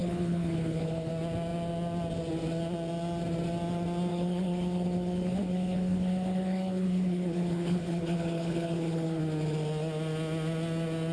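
Racing kart engine heard on board, running at high revs with a steady, buzzing pitch that sags slightly twice and recovers, over wind and track noise.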